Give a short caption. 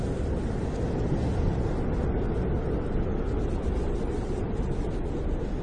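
Snowstorm wind.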